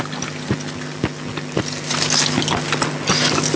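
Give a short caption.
Close-miked eating sounds: crisp crunching and chewing of raw vegetables with small mouth clicks.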